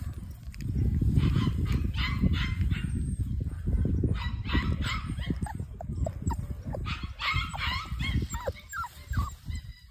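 Short animal calls in several clusters, some bending in pitch, over a low rumble of wind on the microphone.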